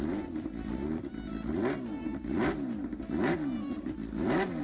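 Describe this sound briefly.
Kawasaki H2R's supercharged 998cc inline-four, revved over and over on a stand.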